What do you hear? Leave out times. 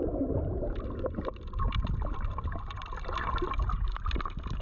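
Underwater sound picked up by a GoPro held below the sea surface: a steady, muffled water rumble with gurgling.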